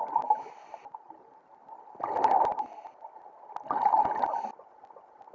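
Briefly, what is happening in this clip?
Scuba regulator exhaust bubbles gurgling underwater in separate gushes, one per exhalation.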